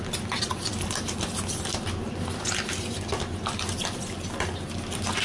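Foil booster packs being handled and counted: faint crinkling with many small irregular clicks.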